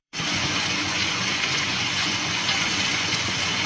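Marinated chicken breast sizzling steadily on a hot ridged cast-iron grill pan over low heat. The sound cuts out for a moment just after the start.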